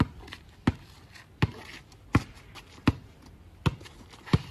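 A basketball dribbled on a concrete driveway: a steady run of seven sharp bounces, about one and a half a second.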